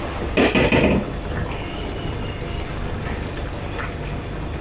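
Pot of bottle gourd and fish stew simmering with a low bubbling. A short clatter of a wooden spoon stirring in the metal pot comes about half a second in.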